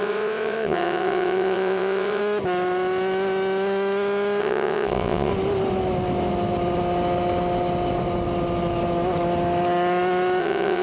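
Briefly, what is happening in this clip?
A 250cc two-stroke superkart engine running hard, heard from onboard.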